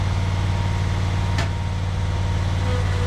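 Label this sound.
lawn mower engine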